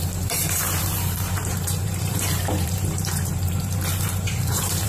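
A steel ladle faintly stirring and scraping thick tomato pickle in a steel pan, with one sharp clink of the ladle against the pan about half a second in and a few lighter ticks after.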